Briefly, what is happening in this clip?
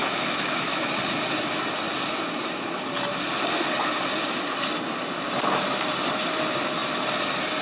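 JCB JS200 LC crawler excavator working with a log grapple: diesel engine and hydraulics running steadily with a thin steady whine, and scattered knocks of wood and steel.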